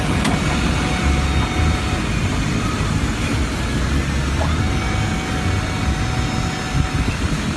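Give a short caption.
Steady low rumble of a truck's engine idling.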